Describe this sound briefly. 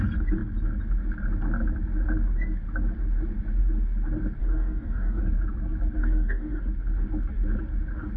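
Water rushing and splashing along the hull of a Vaucluse Junior sailing dinghy under way, with wind rumbling steadily on the microphone and small knocks and slaps from the boat throughout.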